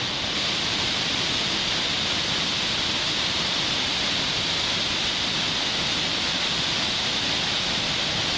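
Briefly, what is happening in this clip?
Muddy flash-flood water rushing and churning in a swollen stream. It makes a loud, steady rushing noise with no let-up.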